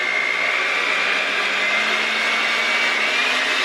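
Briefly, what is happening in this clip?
Electric hand mixer running steadily with a high whine, its beaters creaming butter, sugar and eggs into pound cake batter.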